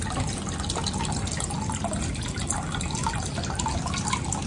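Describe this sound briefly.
Water trickling and dripping steadily, with fine drips over a continuous running-water hiss.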